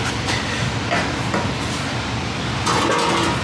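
Light metallic knocks and clanks of sheet-metal work, with a louder clatter about two and a half seconds in, over a steady low hum.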